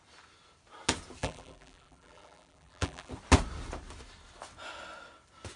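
Gloved punches landing on a 75-pound UFC heavy bag: sharp thuds, mostly in quick pairs of two, with pauses of a second or two between combinations.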